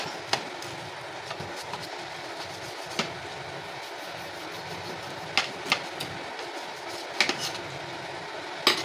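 Kitchen knife cutting through a baked loaf on a ceramic plate: scattered sharp clicks of the blade knocking against the plate, the loudest pair near the end, over a steady low hiss.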